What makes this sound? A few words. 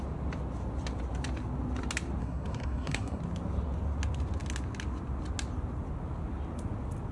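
trowel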